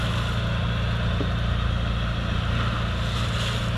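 A fishing boat's engine running with a steady low hum.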